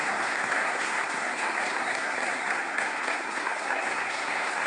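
Audience applauding steadily, many hands clapping together at an even level.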